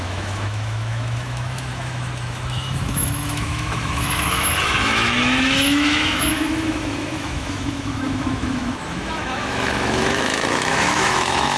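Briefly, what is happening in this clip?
Sports car engine accelerating hard, its note rising and falling several times as the revs climb and drop.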